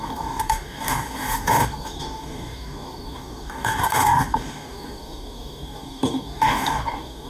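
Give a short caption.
Small knife slitting vanilla beans lengthwise on a plastic cutting board: scattered soft scrapes and taps of the blade against the pod and board.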